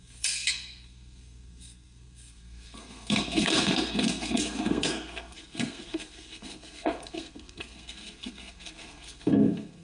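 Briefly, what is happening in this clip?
Hand tools and metal parts clinking, scraping and rubbing while parts are refitted under a car's windscreen.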